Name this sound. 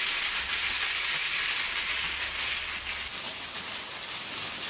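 rain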